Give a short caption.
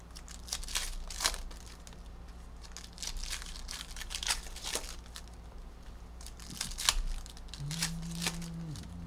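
Foil Panini Prizm basketball retail packs being torn open by hand one after another, the wrappers crinkling and crumpling in short, irregular rips throughout.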